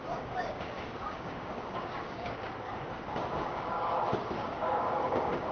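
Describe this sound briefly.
Sotetsu 11000 series electric train running in alongside the platform, its wheels clacking over the rails and growing louder as it passes close.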